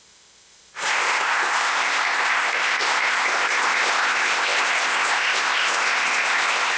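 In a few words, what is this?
applause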